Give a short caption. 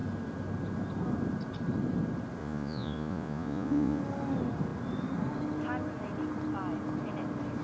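Electric motor and propeller of a radio-control Edge 540T aerobatic plane in flight, a steady drone whose pitch shifts up and down several times as the motor speed changes, over a steady rush of wind noise.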